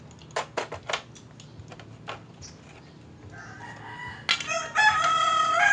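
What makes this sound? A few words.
angle grinder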